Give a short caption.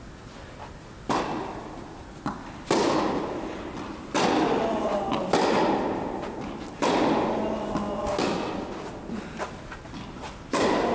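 Tennis rally.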